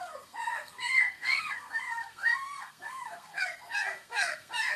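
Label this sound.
puppy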